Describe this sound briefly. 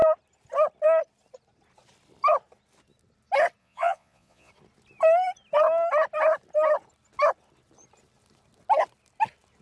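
Beagles giving tongue on a scent trail: short, quick, clear barks in bunches with brief lulls.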